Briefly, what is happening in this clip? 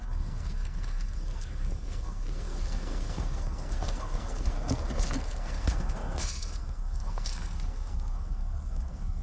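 Low, steady wind rumble on the microphone, with scattered light knocks and clicks from handling among dry reeds.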